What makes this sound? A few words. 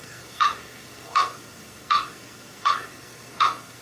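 metronome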